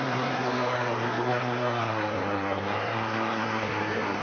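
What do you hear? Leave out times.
Paramotor engine and propeller run up for takeoff.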